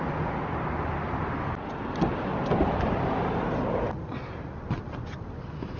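Steady road traffic noise for about four seconds, then quieter, with a few light knocks near the end.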